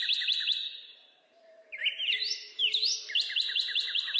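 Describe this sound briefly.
Northern cardinal singing.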